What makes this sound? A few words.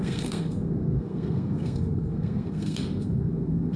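scissors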